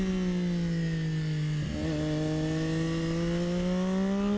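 Triumph Daytona 675R's three-cylinder engine through a full aftermarket exhaust, heard on board while riding. Its note sags at first, breaks briefly about two seconds in, then climbs slowly and steadily as the bike pulls again.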